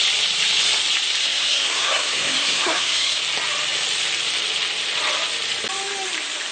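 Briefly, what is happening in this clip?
Raw chicken pieces frying in hot oil in a wok.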